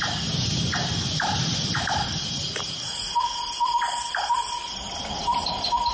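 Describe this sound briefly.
Night-time forest ambience of crickets and other insects: a steady high-pitched drone.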